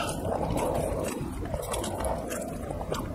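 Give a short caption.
Chewing and small mouth clicks from people eating rice and curry with their hands, many short clicks and crunches scattered throughout at a low level.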